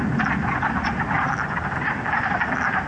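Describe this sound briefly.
Wood frog chorus: many wood frogs calling at once in a dense, continuous chatter of short, duck-like clucks. This is their spring breeding chorus.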